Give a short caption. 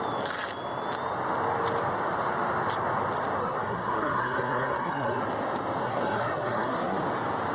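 Steady rushing noise with a faint high whine from the RC foamboard jet's brushless electric motor and propeller.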